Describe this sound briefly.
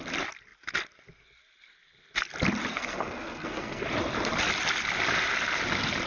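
Water rushing and gurgling past a GoPro held underwater on a pole alongside a moving yacht, a dense muffled wash.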